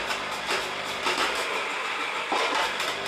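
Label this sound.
food processor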